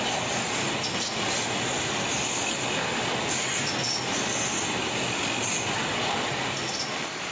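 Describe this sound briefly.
Row of small belt-driven bench lathes running steadily as brass plug pins are turned, with metal-on-metal scraping and brief high squeals now and then.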